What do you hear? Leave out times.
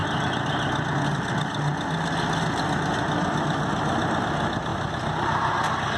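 Engine of a vintage three-wheel road roller running steadily, a continuous even engine note.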